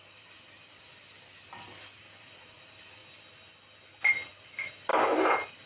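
A drinking glass clinking as a silicone pastry brush is knocked about in it and the glass is handled. There are two sharp clinks about three and a half seconds in, then a louder one that rings briefly.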